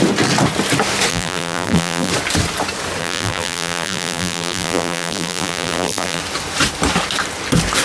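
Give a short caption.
Irregular footsteps scuffing and knocking on loose stone and debris in a stone passageway.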